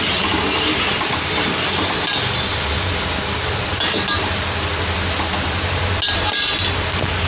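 Sugar syrup boiling in a metal pot with a steady bubbling hiss, while a metal ladle stirs it and clinks against the pot a few times. The syrup is at its finished, ready stage. The sound cuts off suddenly near the end.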